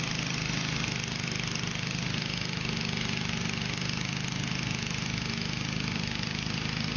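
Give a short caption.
1962 Snow Bird S-262 snowblower's small engine running steadily under load as it throws snow, growing a little fainter as the machine moves away.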